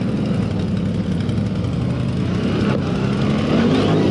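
CFMoto CForce 1000 ATV's V-twin engine running at low speed as the quad crawls over rough ground, the revs rising briefly near the end.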